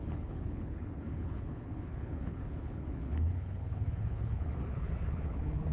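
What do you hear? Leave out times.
Police patrol car's engine and road noise: a steady low rumble.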